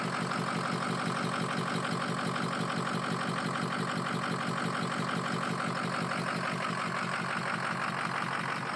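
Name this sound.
diesel engine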